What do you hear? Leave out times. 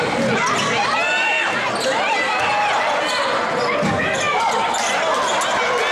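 Basketball game in a gymnasium: the ball bouncing on the hardwood amid a crowd of shouting voices.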